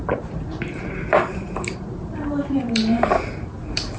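A woman tasting a sip of red wine: a few small clicks and one sharp tap about a second in, then a short 'mmm' hum that falls in pitch.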